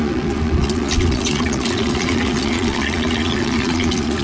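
Cooking liquid, a plain chicken broth, sloshing and trickling with scattered light clinks, over a steady low electrical hum.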